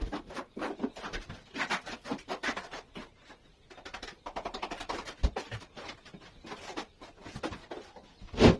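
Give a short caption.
Hand plastering tools scraping and tapping on gypsum plaster (Rotband) on a window reveal and wall, an irregular run of scrapes and light knocks.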